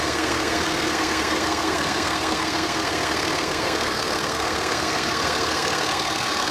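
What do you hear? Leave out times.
Dodge Ram Cummins inline-six turbo diesel idling steadily.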